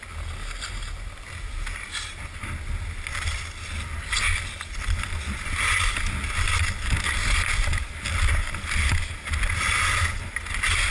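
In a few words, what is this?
skis on snow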